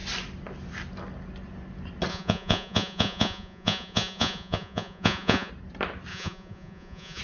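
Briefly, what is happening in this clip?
Hammer driving small nails through welded wire mesh into a wooden frame.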